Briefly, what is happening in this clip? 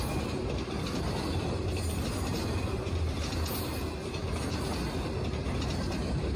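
Double-stack intermodal freight cars rolling past close by: a steady, loud rumble of steel wheels on rail, with irregular wheel clicks over the joints.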